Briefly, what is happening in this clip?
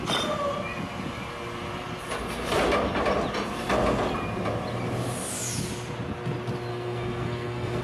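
Front-loader garbage truck's diesel engine idling steadily.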